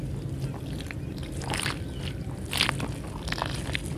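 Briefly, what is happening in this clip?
Water poured in a thin stream onto dry, crunchy red dirt balls and loose red dirt, with scattered soft crackles and crunches as the dry dirt soaks and starts to crumble.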